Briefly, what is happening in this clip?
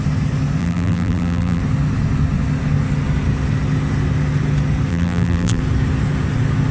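An engine running steadily at a constant speed, a low, even drone with fixed tones that does not change.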